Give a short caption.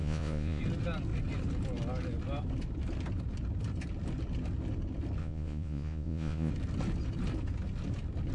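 Car cabin noise while driving on a gravel dirt track: a steady low rumble of engine and tyres, with frequent small ticks and crunches from stones under the tyres.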